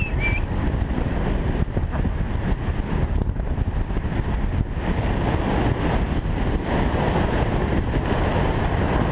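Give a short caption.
Wind rushing over the microphone of a skydiver's camera during a descent under an open parachute canopy: a steady, loud rush with no let-up.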